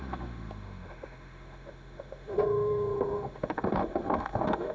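Close handling noise of a lawn mower's plastic-and-mesh grass catcher being moved and fitted: a run of sharp clicks and knocks in the second half. A brief steady hum comes just before them, and a faint low drone fades out about a second in.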